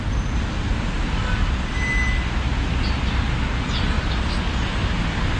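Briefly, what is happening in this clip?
Steady city street traffic noise from passing cars and other vehicles.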